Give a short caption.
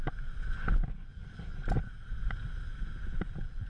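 A mountain bike running fast down a rough dirt trail, heard through a body-mounted action camera: wind buffeting the microphone over the rumble of tyres on dirt and rock, with frequent knocks and rattles from the bike and a steady high whir in the loudest stretches.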